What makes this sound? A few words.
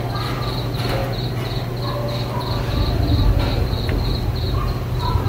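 insect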